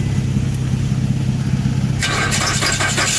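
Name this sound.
car starter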